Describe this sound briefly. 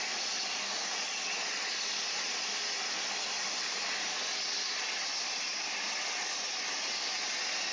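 Airbus A380-841's Rolls-Royce Trent 970 turbofan engines running steadily at idle after start-up: a constant, even, high-pitched rushing whine that does not change.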